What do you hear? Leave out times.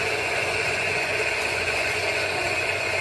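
Electric bench grinder motor running steadily with a constant whir, no load changes or pauses.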